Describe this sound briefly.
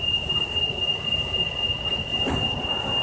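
Bombardier Innovia Monorail 300 train of São Paulo Metro Line 15 rumbling at low speed.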